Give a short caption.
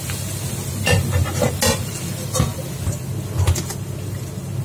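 Frying pan and glass serving plate clinking and knocking together as a pan-cooked börek is turned out onto the plate: a few sharp knocks.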